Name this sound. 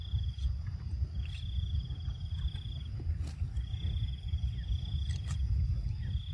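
insect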